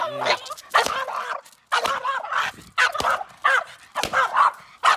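Boston terrier barking and yipping over and over in short high-pitched calls, about one or two a second, worked up by a car-wash brush and floor mat being waved at it.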